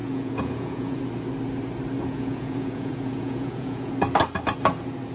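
Metal clinking: a quick run of several sharp metallic clinks about four seconds in, over a steady low hum.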